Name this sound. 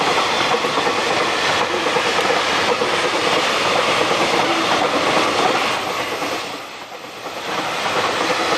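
freight train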